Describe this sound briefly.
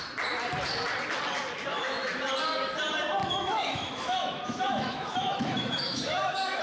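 A basketball bouncing on a hardwood gym floor during a game, with players' shouts, all echoing in the hall.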